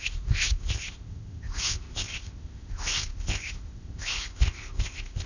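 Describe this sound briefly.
Hands rubbing close to a microphone.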